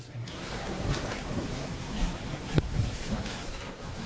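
A congregation standing up from the pews: a rush of shuffling feet, rustling clothes and creaking seats that starts about half a second in, with one sharp knock near the middle.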